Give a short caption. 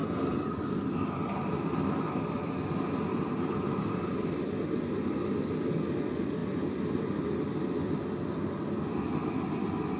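Propane weed-burner torch burning steadily.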